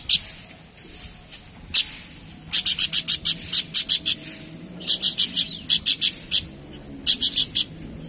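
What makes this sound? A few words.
babbler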